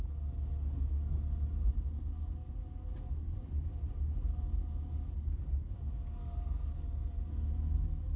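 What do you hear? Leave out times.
Vauxhall Viva HC on the move, heard from inside the cabin: a steady low engine and road rumble with the engine note rising and falling.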